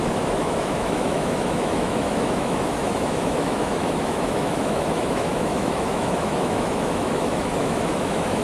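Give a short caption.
Steady rushing of a swollen, fast-flowing river running high after heavy rain.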